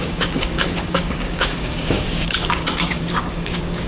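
A person chewing and biting food with the mouth open: wet smacks and clicks at an irregular pace, over a faint low steady hum.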